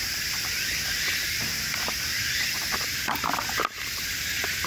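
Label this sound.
cardboard box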